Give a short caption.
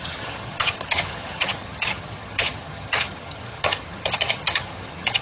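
Typing on a computer keyboard: irregular keystroke clicks in short runs with brief pauses between them.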